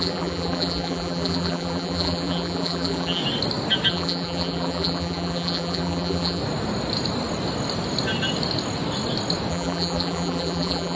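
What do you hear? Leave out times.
Rainforest insects chirping in a steady, pulsing chorus over a constant hiss.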